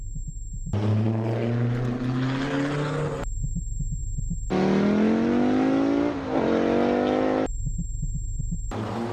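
Three abrupt bursts of the 1981 Audi Quattro rally car's turbocharged five-cylinder engine revving and rising in pitch, the middle one dipping briefly for a gear change. They are cut in between stretches of a low, rapid pulsing.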